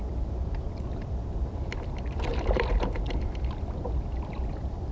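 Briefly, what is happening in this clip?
Spinning fishing reel clicking in short rapid spells as a hooked fish is reeled in to a kayak, with a few single sharp knocks, over a steady low rumble.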